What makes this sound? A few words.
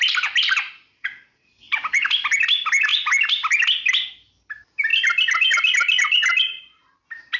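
bulbul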